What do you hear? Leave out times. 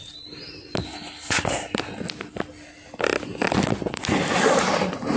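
Scattered knocks and clicks of handling noise.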